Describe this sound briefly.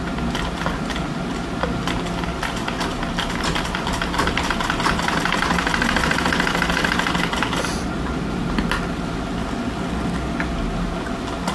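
Straight-stitch sewing machine running.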